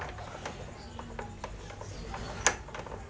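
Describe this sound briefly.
Scattered small clicks and taps of a screwdriver and metal bolt being worked into a scooter's plastic fairing, a few sharper clicks standing out, as the bolt is screwed into a plastic wall plug fitted in its worn-out hole.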